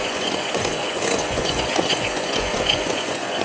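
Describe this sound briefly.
Electric hand mixer running steadily, its beaters creaming butter and powdered sugar in a glass bowl, with a few sharp ticks now and then.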